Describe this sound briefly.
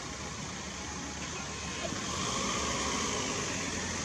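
Tracked excavator's diesel engine running and revving up and down as it works.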